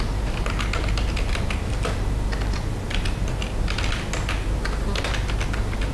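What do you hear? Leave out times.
Computer keyboard being typed on.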